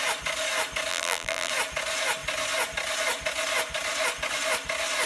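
The Skoda Rapid's 1.6-litre CFNA four-cylinder engine is being cranked on its starter motor for a compression test of the first cylinder: a steady starter whine over an even, rhythmic beat. The gauge builds to about 15 kg/cm² in that cylinder.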